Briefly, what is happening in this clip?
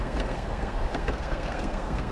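A wooden rowing boat being rowed with a pair of oars: short knocks and splashes here and there over a steady wind rumble on the microphone.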